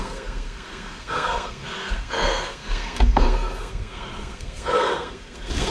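A road cyclist's heavy breathing while riding: about five forceful breaths roughly a second apart, over a low steady wind rumble on the microphone.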